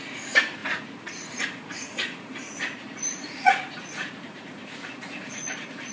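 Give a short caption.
Siberian husky puppies whimpering and giving small yips, mixed with a scatter of short clicks and scuffs.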